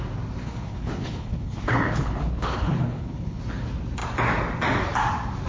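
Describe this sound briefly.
Table tennis ball knocking back and forth between the paddles and the tabletop during rallies.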